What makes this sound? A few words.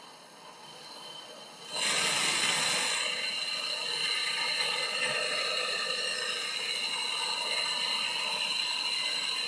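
gas torch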